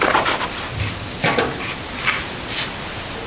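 Wine being sipped from a glass and slurped, air drawn through the mouthful, with a second shorter slurp about a second later and a few soft clicks after.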